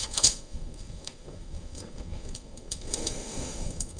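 Parts of a disassembled Civivi Crit folding knife being handled and pulled apart by hand: scattered light clicks and scrapes of small steel pieces against each other.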